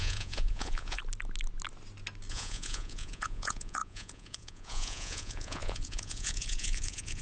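Small crackling, rubbing and tapping noises made up close to a microphone, a scatter of sharp clicks at irregular intervals, over a steady low hum.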